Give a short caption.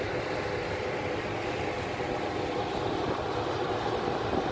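Boat diesel engine running steadily under way.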